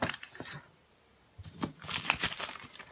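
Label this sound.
plastic bag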